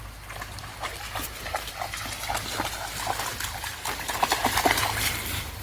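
A dog's paws splashing through shallow stream water as it wades toward the bank, a quick irregular run of splashing steps that grows loudest about four and a half to five seconds in.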